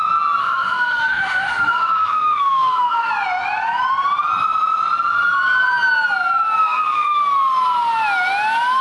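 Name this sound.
siren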